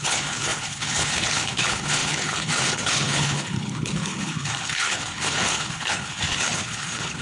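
Thin clear plastic bag crinkling and rustling in the hands as it is worked open, with a few sharper crackles, the loudest about four and a half and six seconds in.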